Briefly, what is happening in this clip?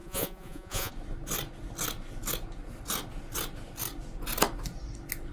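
Dressmaking scissors cutting through cloth.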